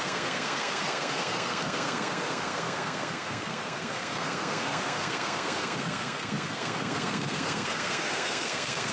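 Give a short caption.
Wind buffeting the microphone over the wash of sea waves.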